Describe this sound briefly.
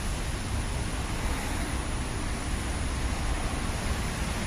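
Steady outdoor ambient noise: an even hiss with a low rumble underneath and no distinct events.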